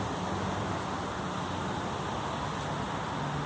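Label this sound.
ambient noise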